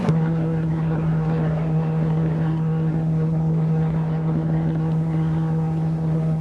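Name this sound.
outboard motor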